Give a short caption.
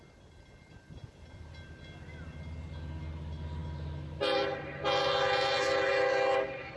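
A Long Island Rail Road diesel train sounds its horn several times as it passes, mostly in long blasts with one short one. A steady low diesel rumble runs underneath.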